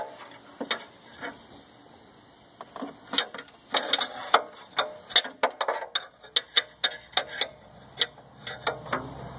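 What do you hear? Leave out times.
A wrench tightening a new exhaust gas temperature sensor into the exhaust: runs of sharp metallic clicks in quick succession, broken by short pauses between strokes.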